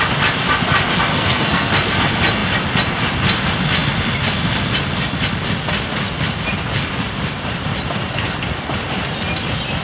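C17 class steam locomotive 967 and its passenger carriages rolling past, the wheels clicking over the rail joints several times a second above a steady rumble. The clicking grows a little softer toward the end as the carriages go by.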